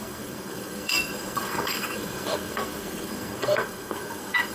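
A few light, scattered clinks and taps of a spoon against a glass bowl as corn flour and rice flour are mixed together, some with a short glassy ring.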